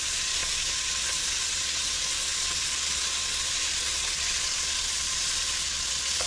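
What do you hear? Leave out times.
Squirrel pieces sizzling steadily in hot olive oil in an enameled cast-iron Dutch oven as they brown, an even frying hiss while they are turned over with metal tongs.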